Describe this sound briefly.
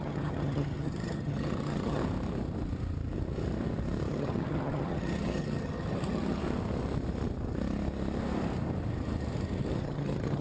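Dirt bike engine running hard along a trail, its note rising and falling with the throttle.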